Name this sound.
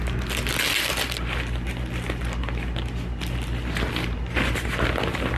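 packaging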